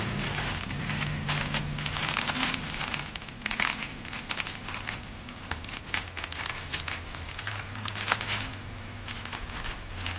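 Plastic packaging bags crinkling and rustling as they are handled and opened, in irregular handfuls with a few sharper crackles, the sharpest near the end, over a faint low hum.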